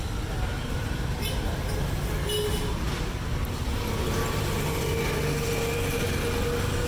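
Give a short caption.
City street traffic.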